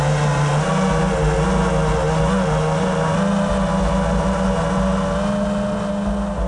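Brushless motors of an Emax Hawk5 FPV racing quadcopter heard through its onboard camera: a steady, loud buzzing whine whose pitch steps up and down as the throttle changes.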